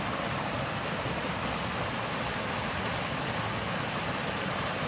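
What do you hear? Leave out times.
Valley stream running over rocks.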